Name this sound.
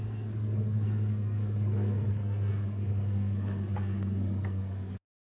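motor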